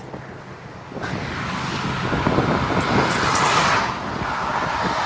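Motorway traffic: the tyre and engine noise of cars on the road, swelling about a second in and easing off near the end.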